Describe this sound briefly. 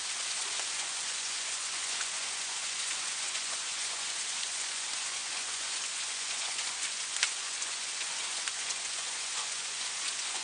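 Steady rain falling, an even hiss with sharp single drops ticking now and then.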